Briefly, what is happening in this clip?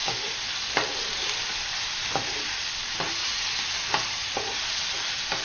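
Chicken liver pieces frying in hot oil in a non-stick pan as a spatula stirs them.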